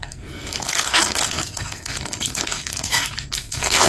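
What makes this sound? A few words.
foil wrapper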